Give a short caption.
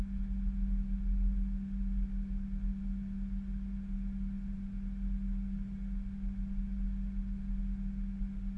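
Steady airliner cockpit noise with the jet engines running as the aircraft rolls along the runway: a deep rumble under a constant hum, with no change in pitch.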